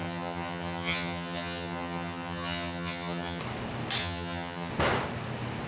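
Metal hand tools clicking and clinking against a Zenoah G270 engine as its clutch is taken off: a handful of sharp separate clicks, the loudest two near the end, over a steady low hum.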